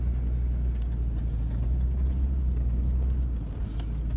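A truck's engine and tyres droning steadily inside the cab while it drives slowly, at about 10 mph, towing a loaded dump trailer, with a couple of light rattles.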